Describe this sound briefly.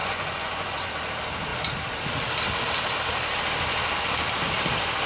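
Vintage Massey Ferguson tractor engine running steadily under load as it pulls a reaper-binder through standing wheat. It grows louder as the tractor approaches.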